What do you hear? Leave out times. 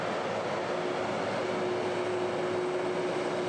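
Boeing 747-400 freighter's four jet engines running at taxi power as the jumbo rolls past.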